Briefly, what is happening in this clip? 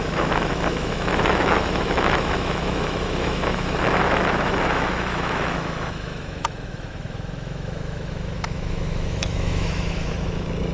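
Motorcycle engine running steadily while riding along a road.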